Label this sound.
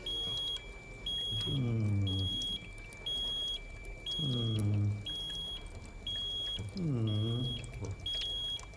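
patient monitor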